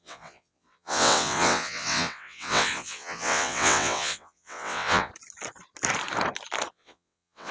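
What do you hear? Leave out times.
Plastic tarp rustling and crinkling in repeated bursts as it is folded and pulled into place.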